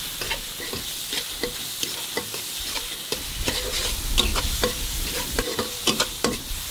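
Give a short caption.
A metal spatula scrapes and knocks against a heavy iron kadai as crushed garlic, ginger and dried red chillies fry, sizzling in hot oil.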